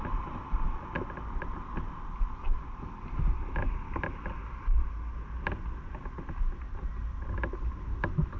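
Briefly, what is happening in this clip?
Onboard recording from a moving motorcycle: a steady low rumble with wind noise on the microphone and frequent sharp knocks and clicks.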